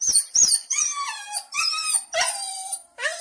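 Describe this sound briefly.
Dog crying.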